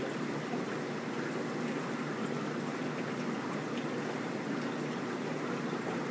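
Steady trickle and rush of running water from a reef aquarium's circulation, even and unbroken.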